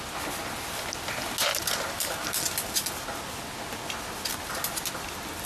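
Irregular scratchy clicks and rustles as a cat paws and claws at a wooden stick in its fleece bed. A quick cluster comes about one and a half to three seconds in, and a few more near five seconds.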